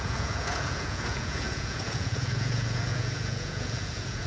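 Road traffic: a steady low engine rumble that swells as a vehicle passes about two seconds in, then eases off.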